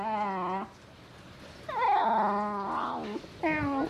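A Shiba Inu giving a drawn-out, cat-like whining yowl, objecting to being handled: one long held call ending about a second in, a second wavering call, and a short falling one near the end.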